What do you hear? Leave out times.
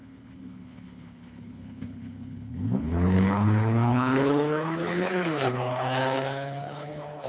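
Perodua Bezza with an aftermarket Akrapovic exhaust accelerating hard, its exhaust note climbing and dropping back in steps as it runs through the gears.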